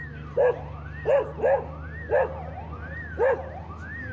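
A dog barking five times, irregularly, over an alarm tone that sweeps up and then down about once a second and a low steady hum.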